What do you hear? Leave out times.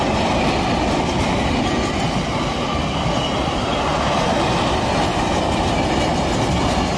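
A loaded freight train rolling steadily past at close range: a continuous rumble and rattle of wagon wheels on the rails, with a thin high ringing from the wheels running through it.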